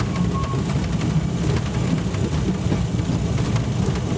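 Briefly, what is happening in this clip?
Engine of a rail-converted Land Rover running steadily under way on 2 ft gauge track, with the rumble of its running gear, heard from inside the cab.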